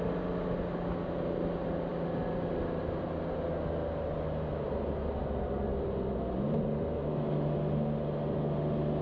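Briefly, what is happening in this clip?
Motorcycle engine running steadily at cruising speed under the rider, heard from the handlebar camera.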